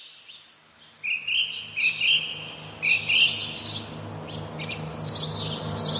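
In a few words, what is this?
bird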